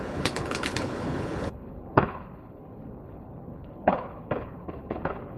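A Samsung Galaxy Note 2 dropped on its side hits concrete: a sharp crack at the start, then a few lighter clacks as it bounces. A single louder hit comes about one and a half seconds in, and a quick run of small clicks near the end as the phone skids and tumbles to rest.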